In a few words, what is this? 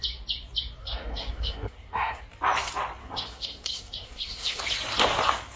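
bird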